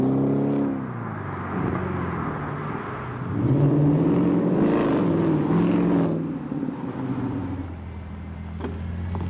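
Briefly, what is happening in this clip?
Wiesmann sports cars accelerating and revving past one after another, the engine pitch climbing and dropping repeatedly as each car pulls away.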